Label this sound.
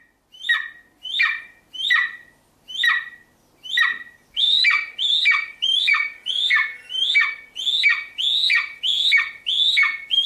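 eagle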